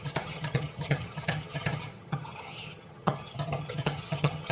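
A spoon stirring chia seeds soaking in water, knocking and scraping against the dish about three to four times a second, with a pause of about a second midway; the seeds are swelling into a thick, gluey gel.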